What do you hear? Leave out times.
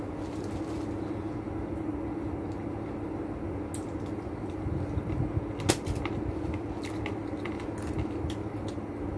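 A steady low background hum with a constant tone, overlaid with scattered small clicks and taps from hands handling fried chicken pieces and a paper takeaway box while eating.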